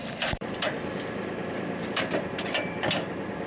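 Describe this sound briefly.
Irregular clattering and knocking of a heavy object being dragged.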